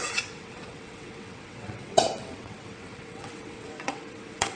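Metal utensils clinking against a metal cooking pot: a brief clatter as a steel bowl is tipped and scraped against the pot to empty marinated chicken pieces into it, then a few single sharp clinks of a spoon against the pot as the pieces are moved about.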